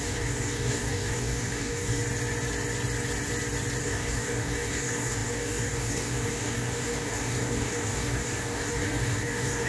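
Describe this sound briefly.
Terrarium waterfall running: a steady trickle and splash of water with a low, steady hum under it from the circulating pump.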